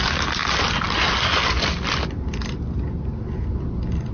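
Paper wrapper crinkling and crackling as a cream-cheese bagel is torn apart by hand, stopping about two seconds in.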